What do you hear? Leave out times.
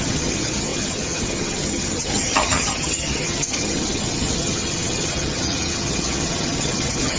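Automatic eyelet machine with hot-air sealer and folder running: a steady hiss of air.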